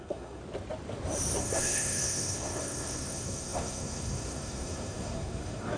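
Compressed air hissing through an air compressor's pressure regulator as its knob is turned up. The hiss starts about a second in and slowly fades as the line to the pressure switch fills toward 60 psi, with a brief click at the very end.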